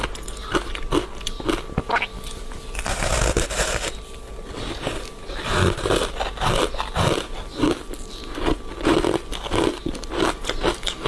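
Close-miked crunching and chewing of crunchy foam block ice coated in matcha powder: a dense run of sharp, irregular crackles and crunches, several a second, as the ice is bitten and chewed.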